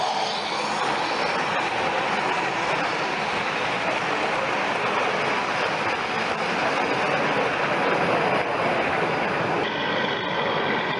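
Model train running past on a curved layout: a steady rolling rumble of its wheels on the rails, mixed with the general noise of an exhibition hall. The sound changes abruptly about nine and a half seconds in.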